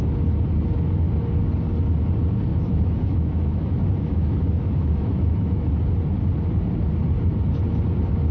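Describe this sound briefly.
Airbus A320 cabin noise on final approach, heard at a window seat over the wing: a steady, loud, low drone of engines and airflow, with a constant faint whine above it.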